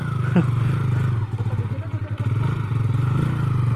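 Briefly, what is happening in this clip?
Dirt bike engine running steadily at low revs as the bike pulls away through soft beach sand.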